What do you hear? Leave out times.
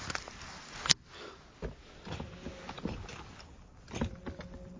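Clicks and knocks from handling a baitcasting rod and reel on a small fishing boat.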